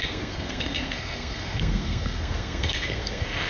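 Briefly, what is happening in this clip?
Pet grooming brush scratching faintly through a cat's fur, with a few short, sharp clicks as the brush is handled.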